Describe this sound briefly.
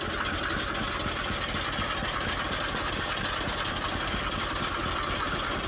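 Engine of the machine pulling a homemade sweet potato digger, running steadily under load as the plow blade cuts through the soil.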